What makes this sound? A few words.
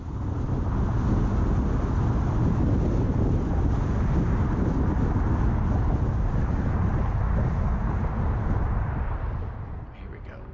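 car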